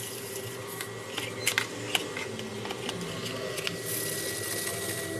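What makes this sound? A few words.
pouring salt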